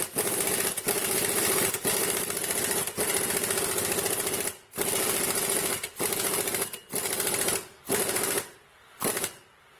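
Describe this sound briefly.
A power tool spins the screw of a C-clamp style press in many short trigger bursts with brief pauses, pressing a U-joint bearing cap into the axle yoke. It runs as a rapid buzzing chatter.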